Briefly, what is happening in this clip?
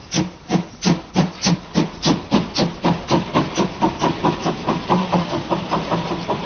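Saxon 750 mm narrow-gauge steam locomotive 99 1734 pulling away from a standstill.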